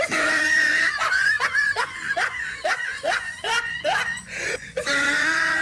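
A person laughing hard: long drawn-out cries near the start and near the end, with a run of short falling 'ha' bursts, about three a second, in between.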